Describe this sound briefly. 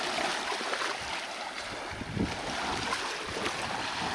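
Small waves lapping at the water's edge of a beach, with wind buffeting the microphone in irregular low rumbles.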